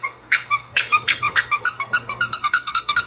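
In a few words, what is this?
squeaky toy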